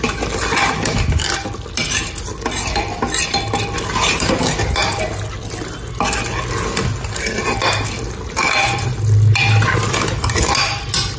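Metal ladle stirring and scraping minced meat and spices in a pressure cooker pot, with sharp knocks of the ladle against the pot's sides at irregular intervals, over the sizzle of the meat frying in oil.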